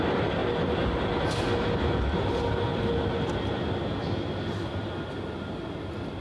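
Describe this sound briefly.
A tram passing along its tracks.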